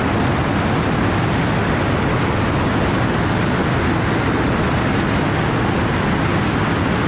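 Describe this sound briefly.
Tupolev Tu-160's four NK-32 turbofan jet engines running, picked up by a camera on the aircraft's tail as a loud, steady rush of noise that does not change.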